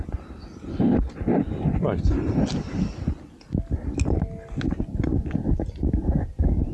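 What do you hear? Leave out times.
Handling noise on a 360 camera's own microphone: irregular bumps, knocks and rubbing as the camera is moved and remounted.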